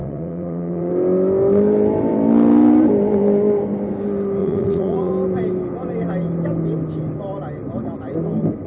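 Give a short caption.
Car engine running steadily.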